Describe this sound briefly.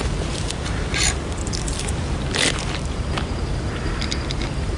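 Handling noise.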